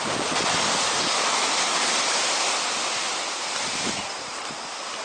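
Ocean surf breaking on the beach below, a steady rushing that swells over the first two seconds and then eases. A few soft low thumps are heard with it, near the start and near the end.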